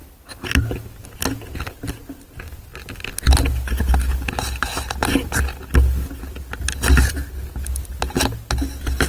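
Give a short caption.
Mountain bike ridden over a rough forest trail, heard through the action camera's own microphone: a dense run of irregular rattling knocks and scrapes from the bike jolting over bumps, with low rumbling underneath and a few brief lulls.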